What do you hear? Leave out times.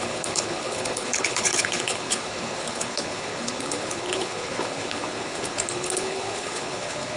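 Hand tools and metal parts clicking and knocking against an outboard powerhead as bolts are fitted, with sharp single knocks throughout.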